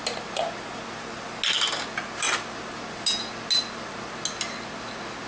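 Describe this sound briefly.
Metal screw lid twisted off a glass jar and set down on a wooden tabletop, with the jar handled after: a scattered series of clicks and clinks of metal and glass, a few ringing briefly.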